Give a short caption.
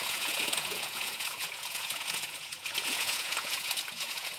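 Water splashing and spattering as a net full of live fish thrash in shallow water. It is a continuous crackle of small splashes with no pause.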